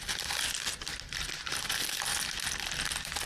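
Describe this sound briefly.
Loose plastic Blocki building bricks rattling and clicking against each other as a hand sifts through a pile of them in a cardboard box.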